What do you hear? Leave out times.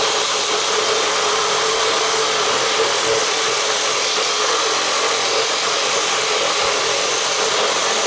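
Cordless reciprocating saw running steadily as it cuts through an air-conditioner A-frame coil of copper tubing and aluminum fins.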